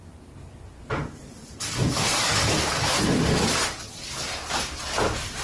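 Top-freezer refrigerator's freezer door pulled open with a soft click, then faint rustling and a few small knocks as things inside the freezer are moved about.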